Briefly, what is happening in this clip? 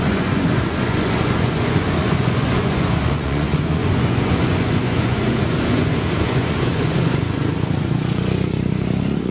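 Road traffic, mostly motorcycles with a car, passing over a level crossing, engines running continuously.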